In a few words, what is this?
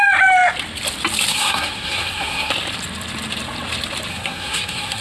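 rooster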